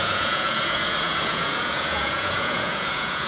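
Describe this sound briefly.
Continuous high-pitched whine of a radio-controlled scale MAN tipper truck's electric drive and gearbox as it drives, its pitch wavering slowly with speed.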